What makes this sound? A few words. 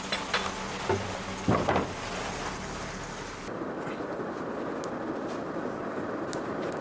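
angle grinder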